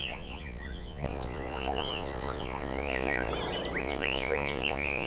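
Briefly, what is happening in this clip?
Many birds chirping and twittering together in a dense, continuous chorus, over a steady low hum.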